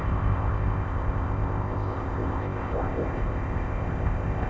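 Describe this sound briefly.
Steady low rumbling background noise.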